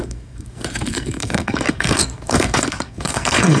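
Irregular rustling and light clicks of small cosmetic and toiletry items being handled and put back into a handbag.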